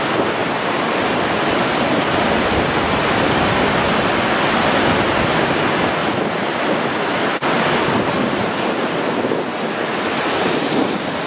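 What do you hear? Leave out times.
Steady rushing roar of an Airbus A350-900 airliner's Rolls-Royce Trent XWB jet engines on final approach, mixed with wind on the microphone.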